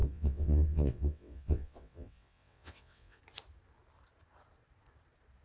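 Handling noise on a hand-held phone's microphone: irregular low thumps and rubbing for about two and a half seconds, then a few light clicks and taps, one sharp, before it settles to quiet.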